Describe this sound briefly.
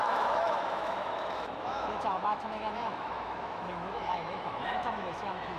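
Badminton rackets striking the shuttlecock again and again in doubles rallies.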